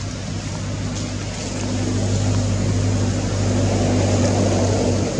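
A motor engine running steadily with a low hum, getting louder from about one and a half seconds in.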